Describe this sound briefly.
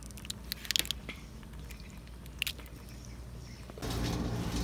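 A crab's shell cracking and clicking as it is pried apart by hand: a few short, sharp snaps.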